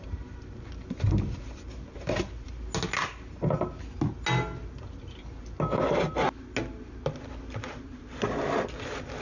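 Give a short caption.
Dishes and plastic food containers being handled on a kitchen counter: a run of clattering knocks and clicks as containers, lids and a ceramic bowl are set down and moved.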